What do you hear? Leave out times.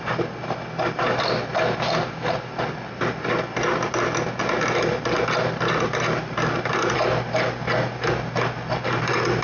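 Sherline milling machine spindle running steadily while a small drill bores mounting holes in an aluminium crankcase block.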